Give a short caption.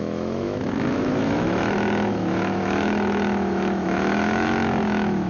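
Harley-Davidson cruiser motorcycle revving up and down repeatedly in the burnout area.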